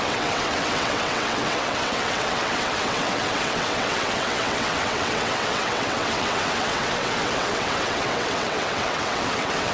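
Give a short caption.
A long string of firecrackers going off in one continuous, dense crackle of rapid bangs, with a few momentary lulls.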